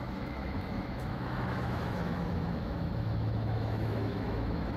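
Steady low rumble of road traffic, a little louder from about two to four seconds in, under the hum of an electric roller shutter's motor lowering the white aluminium shutter until it closes.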